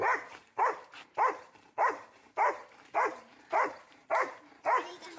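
Doberman barking in a steady, regular run, about eleven sharp barks, a little under two a second.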